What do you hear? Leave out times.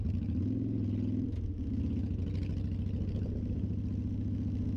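Motorcycle engine running at road speed, its note shifting up and down a little with the throttle, with steady wind noise over the microphone.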